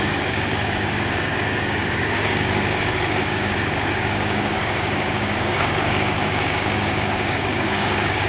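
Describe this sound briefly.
Tractor-powered paddy thresher running steadily.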